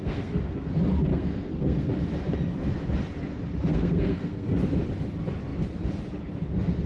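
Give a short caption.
Metra commuter train running, heard from inside the passenger coach: steady wheel-and-rail rumble that swells unevenly, with a few sharp clicks.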